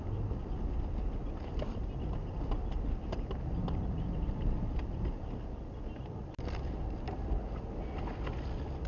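A Jeep Grand Cherokee WJ's engine running steadily at crawling speed, heard from inside the cab, as the truck picks its way over a muddy, rocky trail. Scattered knocks and rattles come from the rough ground, and a windshield wiper sweeps across the glass at the very start.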